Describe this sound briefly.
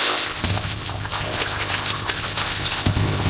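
Water splashing and churning as a dense shoal of fish thrashes at the surface.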